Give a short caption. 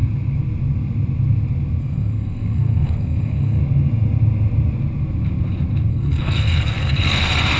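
Wind buffeting and road noise on the microphone of a camera riding on a moving vehicle: a steady low rumble.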